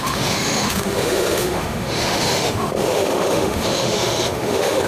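Heavy breathing close to the microphone of someone walking, a breath roughly every second.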